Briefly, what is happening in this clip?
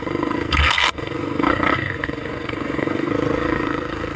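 A quad bike (ATV) engine running under the rider on a bumpy dirt trail.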